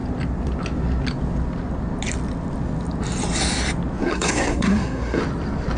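Close-miked chewing of a mouthful of braised kimchi wrapped around rib meat: soft wet mouth clicks and smacks, with a breathy puff of air a little past halfway and a few louder smacks just after.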